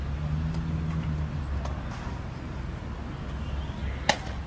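A bat cracks sharply against a baseball once, about four seconds in, hitting a ball for fielding practice. A steady low hum runs underneath.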